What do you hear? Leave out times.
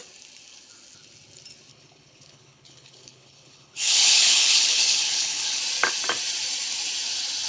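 A spatula clicks and scrapes against the frying pan a dozen or so times while onions and spices are stirred.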